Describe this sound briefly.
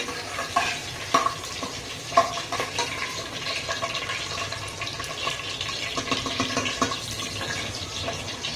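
Whole spices (bay leaves, cloves, peppercorns, cardamom) sizzling in hot oil in an aluminium pressure cooker, with a slotted spoon clicking and scraping against the pot as they are stirred.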